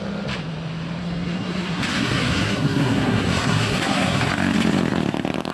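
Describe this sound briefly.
Rally car, a Mitsubishi Lancer Evolution, its engine revving hard through the gears on a tarmac stage. The pitch climbs and drops with each gear change, over several short passes joined by abrupt cuts.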